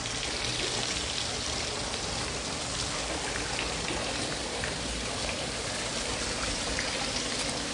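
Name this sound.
pool water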